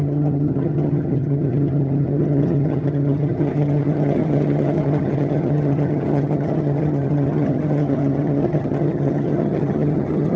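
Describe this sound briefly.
Roller coaster car running along its track, a loud steady rumble of the ride.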